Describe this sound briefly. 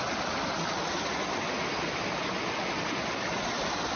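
Steady rush of flowing water from a stream or cascade.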